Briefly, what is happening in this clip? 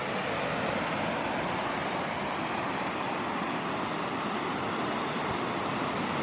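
Steady rushing wash of waves breaking on a lakeshore.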